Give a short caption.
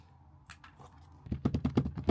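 Cardboard headphone box being opened by hand.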